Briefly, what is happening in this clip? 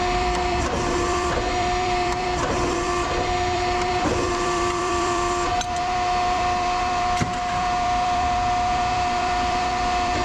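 A loud, steady mechanical drone held at one pitch with overtones.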